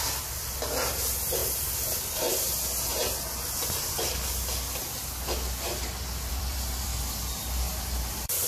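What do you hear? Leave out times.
Onion-tomato masala with spices frying in mustard oil in a kadhai over a wood fire, sizzling and hissing steadily after a little water is added. A metal spoon scrapes and knocks against the pan as it is stirred.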